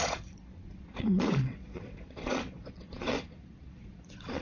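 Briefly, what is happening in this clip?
Doritos tortilla chips being bitten and chewed close to the microphone.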